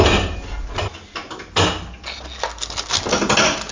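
Metal tools and parts clanking and clinking during engine-installation work. A sharp clank comes just after the start, then two more about a second and a half apart, with smaller clicks between.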